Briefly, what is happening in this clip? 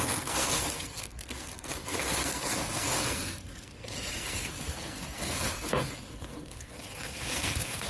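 Tissue paper crinkling and rustling in irregular bursts as a handbag is unwrapped.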